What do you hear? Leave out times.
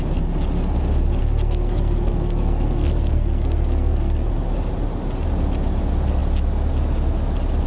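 Heavy vehicles driving slowly through deep floodwater: a steady low engine rumble from a semi-trailer truck, with water splashing and churning around the wheels in hissing surges that come and go.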